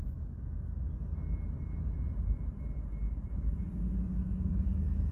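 Low, steady vehicle rumble, with a faint high whine in the middle and a low hum joining near the end.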